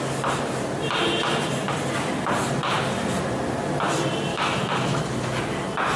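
Writing sounds: about ten soft, irregularly spaced taps and clicks with a few brief faint scratches, as a molecule is written out, over a faint steady low hum.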